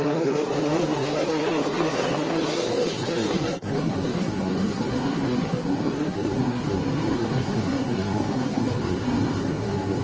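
A field of UMP dirt modified race cars racing on a dirt oval, their V8 engines blending into one loud, steady wall of engine noise. There is a brief drop-out about four seconds in where the recording cuts.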